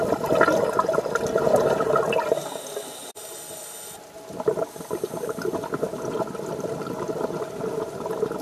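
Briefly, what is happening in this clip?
Scuba diver breathing through a regulator underwater.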